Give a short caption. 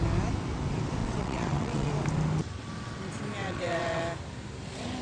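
An engine running with a steady drone.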